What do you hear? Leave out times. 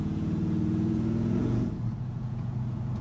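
Small-block Chevy V8 exhaust through Flowmaster Hushpower HP-2 mufflers, heard from inside the cab.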